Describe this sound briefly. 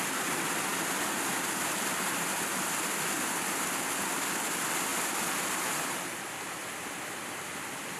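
A stream rushing steadily over small rocky cascades.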